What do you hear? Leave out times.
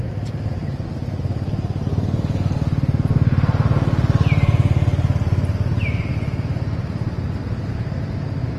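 A motor vehicle passing.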